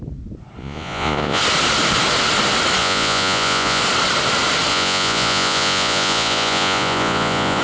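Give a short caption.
HTPB-propellant solid rocket motor with an aerospike nozzle on a static test stand.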